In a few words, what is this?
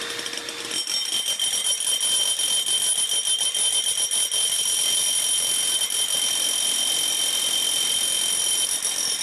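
hammer drill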